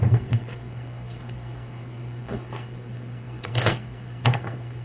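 Small hard plastic Playmobil figure parts clicking and knocking together as they are handled on a tabletop: a quick cluster of clicks at the start, another about three and a half seconds in, and a few lighter taps between, over a faint steady low hum.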